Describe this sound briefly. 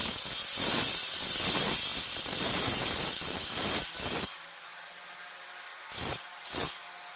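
Hand-held angle grinder cutting and grinding a stone strip: a steady high-pitched motor whine under a harsh grinding rasp.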